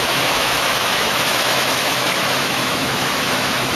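Ocean surf breaking and washing over the rocks below the ledge: a steady rushing hiss.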